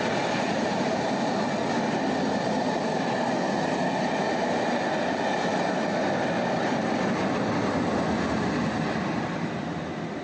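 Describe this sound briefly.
A train hauled by the steam locomotive BR Standard Class 7 70000 Britannia passing close by: a loud, steady rush of wheel-on-rail noise with some clickety-clack from the coaches.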